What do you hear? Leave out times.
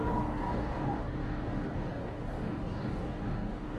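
Steady low rumble of large ship machinery with a constant hum, as a cruise ship passes close by.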